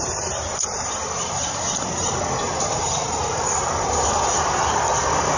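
Crickets chirring steadily in the background, with leaves and grass rustling as the plants are handled and brushed past. A single sharp click comes about half a second in.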